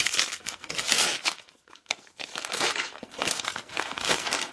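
Brown paper mailer crinkling and rustling in bursts as a gift-wrapped box is slid out of it, with a short lull partway through.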